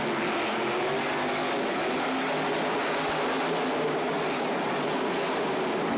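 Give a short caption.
Monster truck's supercharged V8 engine revving loudly, its pitch climbing and falling in repeated surges as it drives.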